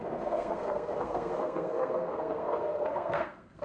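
Hollow thick-walled metal cylinder rolling across a hard tabletop: a steady rolling rumble with a ringing hum, ending abruptly with a knock about three and a half seconds in.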